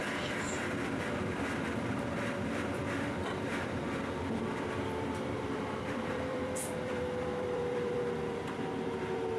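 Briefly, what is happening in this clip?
DB class 425 electric multiple unit heard from the driver's cab.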